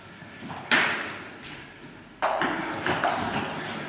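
Table tennis ball being hit: a sharp click about a second in, then a quick run of clicks from about two and a half seconds on, as in a rally.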